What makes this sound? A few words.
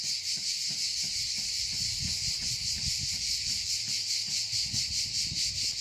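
cicada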